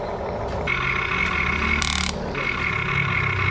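Remote-control model excavator's electric motors whining steadily as the boom and bucket move, the whine coming in about half a second in. A brief rush of noise cuts across it about one and a half seconds in.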